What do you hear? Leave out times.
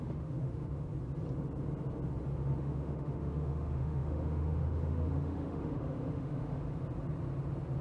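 A car running at low speed, heard from inside the cabin: a steady low engine hum with road noise.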